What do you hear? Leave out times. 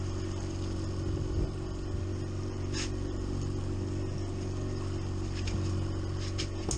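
Outboard motor running steadily at trolling speed, a low, even hum.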